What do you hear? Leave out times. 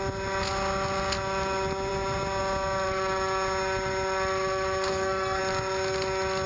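Twin D2826-6 2200kv brushless motors spinning 6x4 propellers, giving a steady whine that dips briefly a couple of times, heard from on board the plane in flight with heavy wind rush on the microphone.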